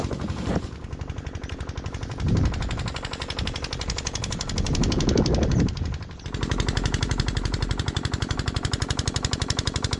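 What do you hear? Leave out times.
A small engine running steadily, its fast, even pulsing heard throughout.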